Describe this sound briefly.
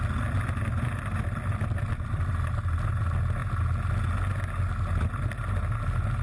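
Racing kart's Honda GX160 single-cylinder four-stroke engine running hard under throttle, loud and steady.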